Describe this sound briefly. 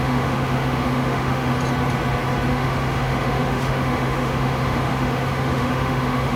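Desktop PC fans and power supply running steadily: an even hum with a low tone and a fainter one above it, over a fan hiss, and a few faint high ticks.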